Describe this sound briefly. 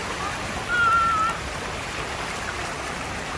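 Steady rushing and splashing of floodwater churned up by an electric scooter riding through the flooded street.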